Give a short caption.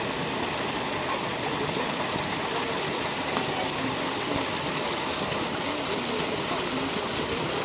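Spring-fed stream flowing steadily, an even rushing of water.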